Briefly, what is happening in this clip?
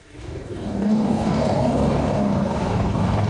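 Lion roaring.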